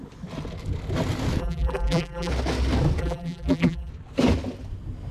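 Ice crunching and a plastic bag of ice rustling in a cooler as a fish is packed in, with one sharp knock about four and a half seconds in.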